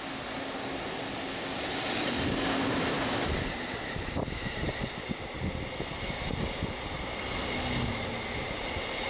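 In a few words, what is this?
train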